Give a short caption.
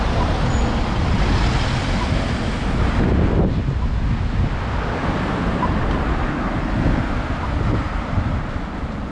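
Road traffic: cars driving through a busy street intersection, a steady rumble with passing swells.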